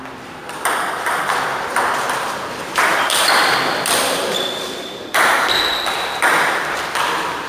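Table tennis rally: the celluloid ball clicks sharply off bats and table several times, about one to two seconds apart, each hit trailing off in the echo of a large hall.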